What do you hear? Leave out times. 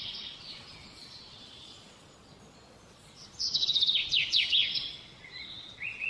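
A songbird singing.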